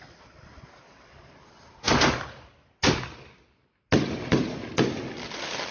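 Consumer aerial fireworks going off: a loud report a little over one and a half seconds in and another about a second later, then a quick run of reports with a crackling trail that fades away.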